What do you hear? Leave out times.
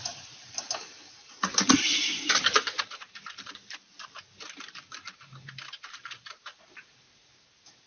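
Typing on a computer keyboard.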